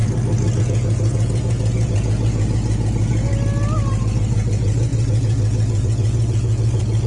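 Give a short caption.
GMC pickup's 4.8-litre V8 idling steadily.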